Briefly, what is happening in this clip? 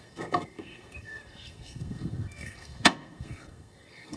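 Scattered, irregular metallic clicks and clinks of a spanner being worked on the nut of a Mini R50's front control arm bolt.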